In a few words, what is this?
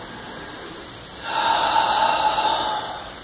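breathing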